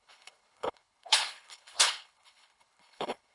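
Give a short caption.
Katana blade swishing through hanging paper in sharp cuts: four loud swishes.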